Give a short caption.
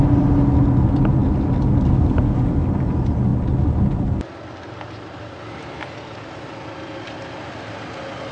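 A car driving, heard first from inside the cabin as a loud, steady low engine and road drone.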